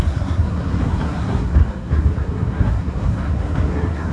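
Train rolling along the track, heard from on board the passenger car: a steady low rumble with faint, irregular clicks.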